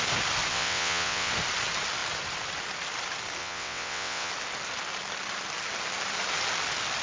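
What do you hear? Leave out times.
Rain falling on a tent.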